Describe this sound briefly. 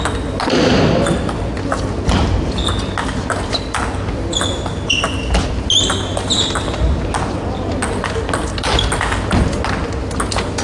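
Table tennis rally: the plastic ball clicks off the rackets and pings on the table in a quick back-and-forth series of hits and bounces.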